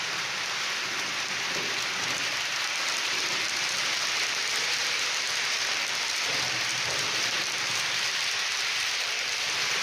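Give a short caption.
H0-scale model freight train of tank wagons rolling along the layout's track: a steady rushing rattle of small metal wheels on the rails.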